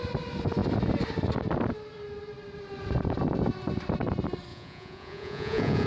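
A siren sounding one continuous wailing tone, its pitch sinking slowly and then rising again near the end. Dense crackling and knocking noise covers it except for two brief lulls.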